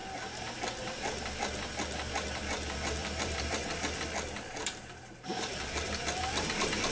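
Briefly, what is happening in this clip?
Cobra Class 4 leather sewing machine stitching a liner onto a leather belt, its needle running in a fast, even patter.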